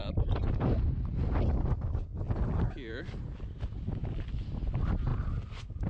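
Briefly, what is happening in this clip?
Wind buffeting a small action-camera microphone, a steady heavy low rumble, with scattered footsteps on loose rock and gravel.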